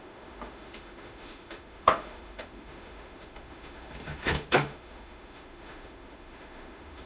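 Door being knocked and moved: one sharp knock about two seconds in, then a louder double knock with a short scrape a little past the middle, over faint clicks.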